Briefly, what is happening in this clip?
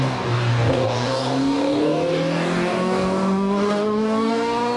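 Audi A4 STW Quattro race car engine at full throttle.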